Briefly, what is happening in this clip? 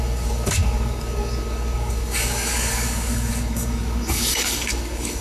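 Irregular handling noise.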